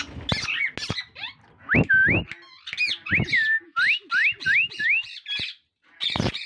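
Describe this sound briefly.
Plum-headed parakeets calling: short harsh squawks.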